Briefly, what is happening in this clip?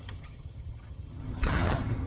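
A door.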